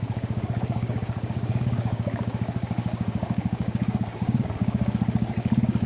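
A vehicle engine running at a steady speed, a fast, even low pulsing; it dips briefly about four seconds in, then comes back louder.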